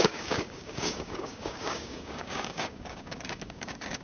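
Cardboard burning fiercely in a metal fire drum: a steady rush of flame with frequent crackles and pops.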